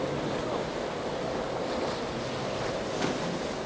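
Surf and wind noise with a single Suzuki 200 hp outboard running steadily as the center-console boat crosses choppy water, a faint even drone under the wash of the waves.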